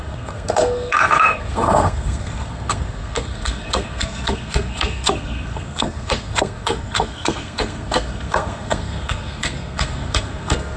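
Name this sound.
mortar and pestle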